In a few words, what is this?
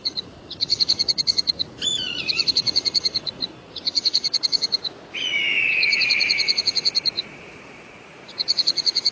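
eagle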